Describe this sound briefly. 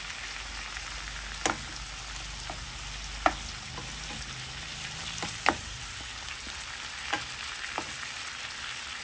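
Chicken breast pieces sizzling in hot oil in a nonstick pan: a steady frying hiss. Occasional sharp knocks come from a wooden spoon against the pan as the meat is stirred.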